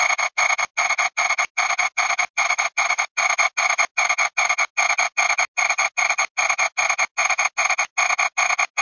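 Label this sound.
degraded audio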